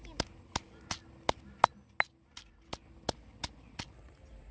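Stone pestle pounding garlic and chili in a stone mortar, steady knocks about three a second, stopping about four seconds in.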